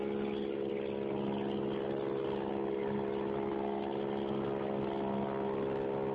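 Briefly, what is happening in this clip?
Engine of a motorized outrigger boat (bangka) running steadily while underway, a loud, even drone with the hiss of wind and water over it.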